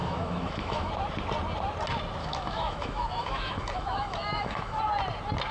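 Players' voices calling and shouting across a field hockey pitch, with a few sharp clacks of hockey sticks hitting the ball, the loudest about one and a half seconds in.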